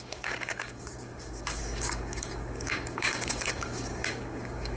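Plastic Kinder egg shell and its packaging being handled by hand: a string of small sharp plastic clicks and taps with light rustling, the clicks coming thicker and louder in the second half.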